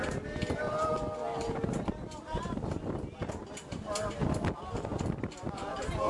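People's voices talking and calling out over rough wind noise on the microphone, with short gusts and knocks throughout.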